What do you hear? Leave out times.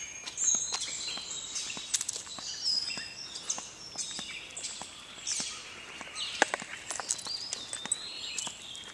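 Several wild birds chirping and singing over one another without a break.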